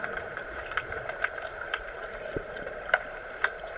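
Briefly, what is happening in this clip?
Underwater hockey heard through an underwater camera.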